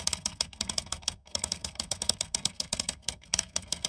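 Rapid keystroke clicks of typing, with a brief pause about one and a half seconds in.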